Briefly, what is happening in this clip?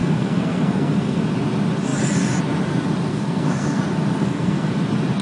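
Steady low roar inside an airliner cabin on approach to land: jet engine and airflow noise heard from a window seat over the wing.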